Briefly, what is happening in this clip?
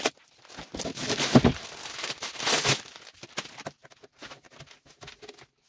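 Cured epoxy-and-wood tabletop being pried and peeled off its white melamine mould board: irregular cracking, scraping and knocking of board and resin, with a few longer tearing noises as the mould comes away.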